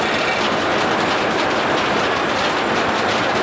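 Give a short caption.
Steam-powered sawmill's circular saw blade cutting a log as the carriage feeds it through, over the clatter of the carriage and mill machinery.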